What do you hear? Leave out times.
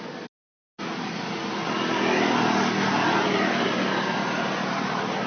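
A motor vehicle passing.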